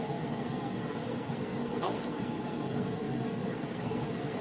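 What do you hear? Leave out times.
Steady roar of a gas burner under a large aluminium cooking pot, with a few sharp clicks of a metal spatula scraping the pot as shallots and spice powder are stirred.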